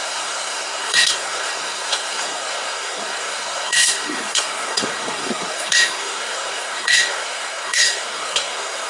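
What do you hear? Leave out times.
Hammer blows on red-hot rebar over a steel anvil, each a sharp strike with a short metallic ring.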